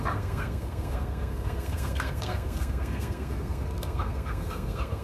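A dog pants faintly and moves about as it grips a rubber Kong toy, with a few short, soft noises scattered through.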